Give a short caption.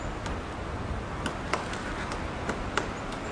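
Pileated woodpecker chiselling into a dead tree trunk.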